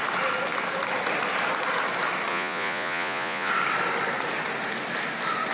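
Audience applauding steadily, a dense run of overlapping claps.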